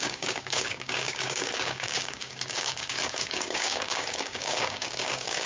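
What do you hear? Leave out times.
Crinkly plastic snack bag of banana chips being worked at to open it, rustling and crackling in irregular spells throughout, over a faint steady low hum. The packaging is fiddly to get open.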